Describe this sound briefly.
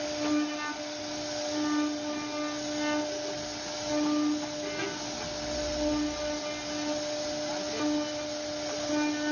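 CNC router spindle whining steadily as its bit carves a relief into a wooden door panel, with a hiss of cutting.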